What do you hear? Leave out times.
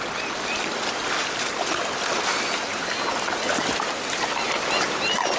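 Shallow river water running over stones around a brown bear's legs as it wades, with a few short, sharp splashes.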